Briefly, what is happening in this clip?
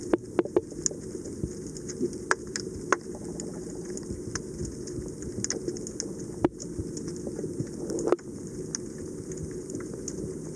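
Underwater sound heard through a submerged camera: a steady muffled rumble with sharp clicks.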